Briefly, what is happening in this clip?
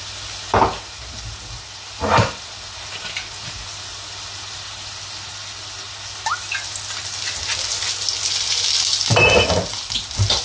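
Flatbread frying in a hot non-stick pan, a steady sizzle.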